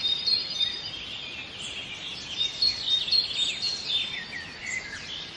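Several songbirds singing at once, a dense stream of short chirps and whistles, over a faint steady background hiss.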